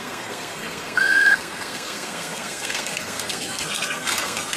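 Steady hiss of outdoor background noise, with one short, high warbling call about a second in and faint crackling clicks in the second half.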